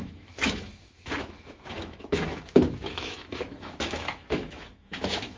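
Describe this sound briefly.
Footsteps of several people walking on the dirt and rubble floor of a narrow mine tunnel.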